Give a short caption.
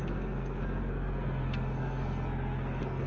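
Tractor engine running at a steady speed, with a few brief light knocks over the top.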